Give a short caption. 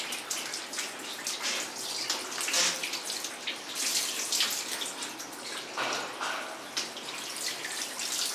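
Water running from a handheld shower sprayer and splashing onto a wet cat and the floor of a grooming tub, steady throughout with scattered splashes.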